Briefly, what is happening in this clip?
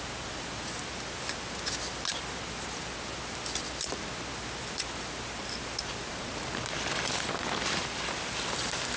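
Knife blade whittling a small stick, a scattering of short, sharp snicks at irregular intervals as shavings are cut off, with soft rustling in between.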